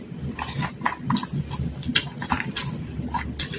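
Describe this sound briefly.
A person chewing and biting into crisp fried quail, with many short wet smacks and crunchy clicks of eating.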